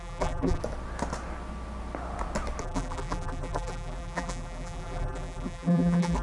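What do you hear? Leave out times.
Computer keyboard typing.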